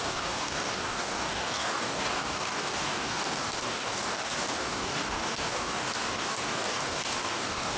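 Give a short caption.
Steady rain falling on a surface, with scattered sharp drop hits.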